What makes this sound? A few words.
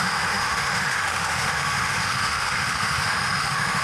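diesel engine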